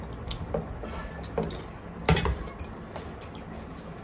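Close-up eating sounds: wet chewing and lip smacks of chole bhature eaten by hand, with scattered small clicks, the sharpest about two seconds in.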